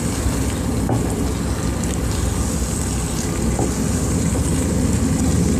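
Grated apples sizzling softly in a frying pan as they cook down in their own juice, stirred and scraped with a wooden spoon. There is one sharp knock about half a second in and a lighter one near the middle.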